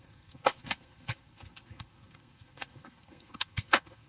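Scattered light clicks and ticks of a small screwdriver and pick working inside a lithium-ion battery pack and being handled on the workbench, with a quick cluster of sharp ticks near the end.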